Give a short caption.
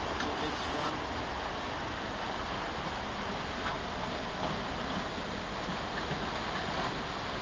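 Water rushing steadily through a laboratory flume: an even, continuous noise of turbulent flow.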